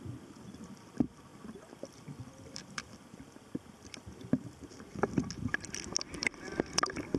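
Muffled underwater noise picked up through a diving camera's housing as a scuba diver finns along the seabed: a low rumbling wash with uneven clicks and knocks. There is one sharp knock about a second in, and the clicks and knocks grow busier in the second half.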